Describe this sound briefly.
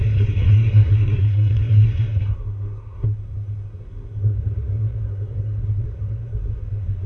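A Jeep driving along a snowy trail, heard from a hood-mounted camera: a steady low rumble of engine and wind buffeting the microphone.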